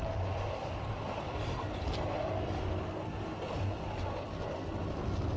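Zip coaster trolley rolling along its overhead steel rail: a steady rumble with rushing noise as the rider travels down the track.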